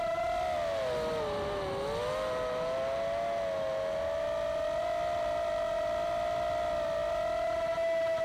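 Electric motors and propellers of a small FPV quadcopter whining, heard from its onboard camera. The pitch dips about a half to one and a half seconds in, holds steady, then rises again near the end as the throttle changes.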